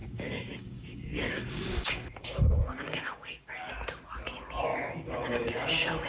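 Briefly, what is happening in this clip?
A woman whispering softly close to a phone microphone, with scattered clicks, rustles and a few light knocks from handling the phone and bedding.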